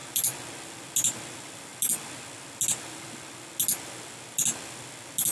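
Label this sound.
computer mouse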